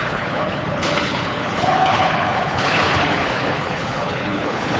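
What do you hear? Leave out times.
Ice hockey arena sound during play: a steady hiss of skates on the ice under echoing voices of players and spectators.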